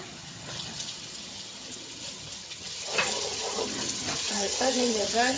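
Onions and freshly added grated garlic frying in hot oil in a pot, the sizzle growing louder about three seconds in, with a wooden spoon stirring through the pan.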